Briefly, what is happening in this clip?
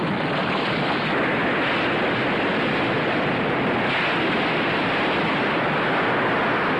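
Film soundtrack of a hurricane: a loud, steady rush of storm wind mixed with crashing surf.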